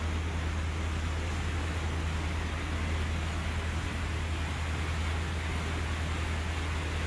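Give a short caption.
Harbour ferry's engine running with a steady low drone, over the rushing of water churned up in the boat's wake.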